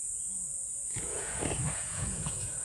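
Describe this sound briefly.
Steady high-pitched shrilling of insects in the bushveld.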